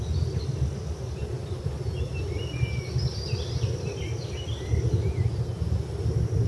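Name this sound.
birds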